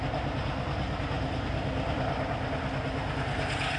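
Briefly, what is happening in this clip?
Diesel locomotive approaching, its engine and the train's running noise growing steadily louder.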